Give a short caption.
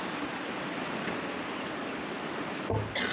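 Steady hiss of wind and surf on an open beach.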